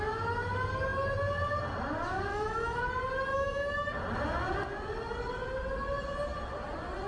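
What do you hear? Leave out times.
Building fire alarm sounding. First a steady low horn tone.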